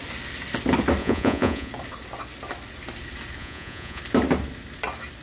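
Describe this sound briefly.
Spoon knocking and scraping boiled diced potatoes out of a steel pot into a frying pan, over the steady sizzle of the frying tuna and vegetable filling. The knocks come in clusters.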